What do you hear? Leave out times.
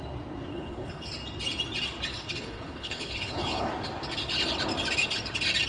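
Low rumble of electric trains on the tracks.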